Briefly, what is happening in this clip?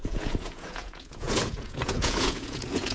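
Footsteps crunching and scraping over loose rock and sand, in uneven bursts as someone scrambles along.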